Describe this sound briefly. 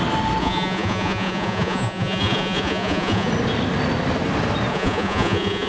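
Busy city street traffic: motorcycles, cars and buses running past, with short horn toots sounding now and then.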